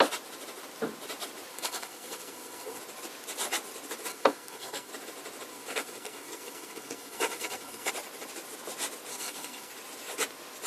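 Online Tango fountain pen with a medium nib writing fast cursive on notebook paper: faint, quick scratching strokes with a few sharper ticks along the way.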